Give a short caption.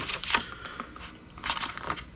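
Pages of a glossy paperback booklet being turned and smoothed by hand.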